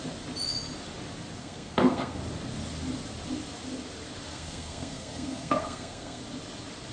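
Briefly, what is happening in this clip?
Wooden spatula stirring and scraping frying ingredients and whole spices around a large aluminium pot, with irregular sharp knocks of the spatula against the pot's side over a steady sizzle of the oil.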